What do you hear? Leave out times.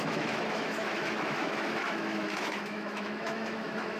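Caterpillar 315D hydraulic excavator's diesel engine running with a steady drone while it tears into a building. Wood, brick and debris crash and clatter down in bouts.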